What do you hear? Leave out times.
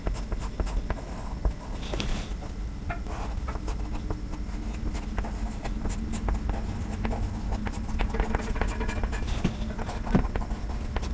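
Chalk writing on a blackboard.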